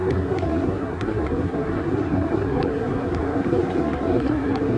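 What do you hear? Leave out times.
Steady rolling rumble of a road bike riding along an asphalt path: tyre and road vibration carried through the handlebar mount, with small rattles and ticks throughout.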